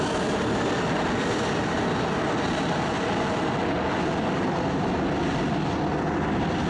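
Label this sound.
jet airliner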